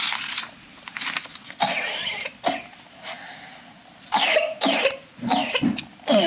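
A person coughing, a quick run of about four loud coughs in the second half, after softer, shorter bursts earlier.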